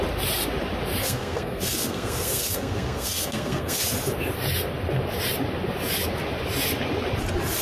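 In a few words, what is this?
rubbing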